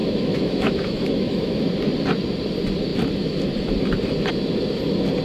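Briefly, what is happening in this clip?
A kitchen knife slicing oranges on a wooden cutting board.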